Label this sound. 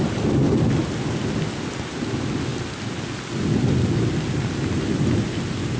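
thunderstorm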